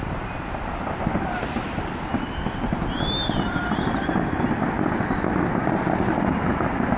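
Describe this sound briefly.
Fireworks display.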